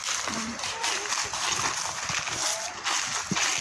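Footsteps of several people crunching and rustling through dry leaf litter as they walk, a steady run of crackles.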